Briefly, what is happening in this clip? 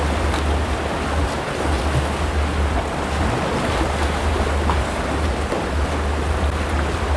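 Gentle sea waves washing on a rocky shore, a steady wash with no break. A low, fluttering rumble of wind on the microphone runs underneath.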